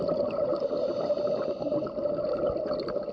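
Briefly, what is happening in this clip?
Scuba breathing heard underwater through a regulator.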